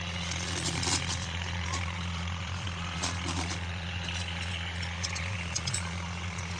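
An engine running steadily at idle with a low hum, while light metallic clicks and knocks come and go.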